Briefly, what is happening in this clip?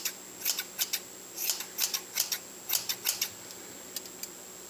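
Scissors snipping through yarn to trim a pom-pom.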